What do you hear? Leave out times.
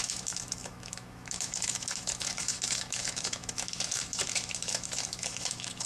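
Foil Yu-Gi-Oh booster-pack wrapper crinkling and crackling in the hands, many quick irregular crackles as the pack is handled.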